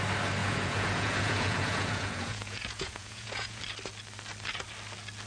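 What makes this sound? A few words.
chopping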